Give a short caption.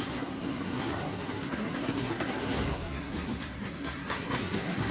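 Freight train cars rolling past at close range: wheels clicking over rail joints.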